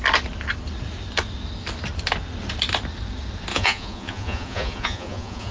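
Irregular light plastic clicks and taps, about a dozen, from a lithium-ion battery pack being worked onto the back of a Baofeng handheld radio that will not yet seat; the sharpest click comes about three and a half seconds in.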